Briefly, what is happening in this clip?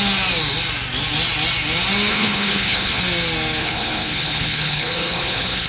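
Two-stroke chainsaw cutting a large fallen tree trunk, its engine revving up and dropping in pitch again and again as the chain bites into the wood.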